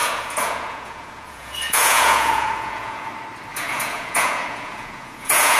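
Wire bird cage clanking: a few light metal clicks, then two loud sharp metal impacts about three and a half seconds apart, each leaving a ringing tone that fades slowly.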